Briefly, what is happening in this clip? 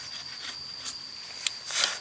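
Wood chisel chopping into a short log round.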